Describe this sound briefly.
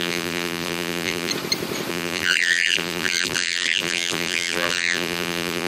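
A bird calling.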